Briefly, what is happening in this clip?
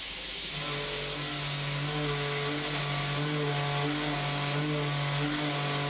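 Brother TC-S2C machining center helically milling SUS304 stainless steel with a Hitachi ASRM2020R-3 cutter in a BT30 holder.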